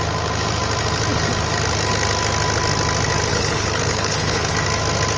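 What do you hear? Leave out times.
Tractor engine running steadily under load, driving a Super Shaheen canola thresher through its PTO shaft; the thresher's spinning drum and blower add a steady whine over the engine's low hum.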